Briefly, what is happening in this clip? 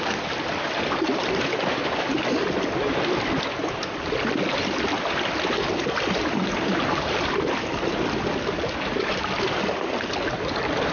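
Small waves lapping and water trickling and gurgling among shoreline rocks, a steady irregular splashing with a couple of sharper ticks.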